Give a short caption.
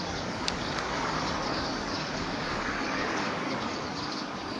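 Water splashing as a cormorant thrashes and dives while struggling with a large fish, in short sharp splashes.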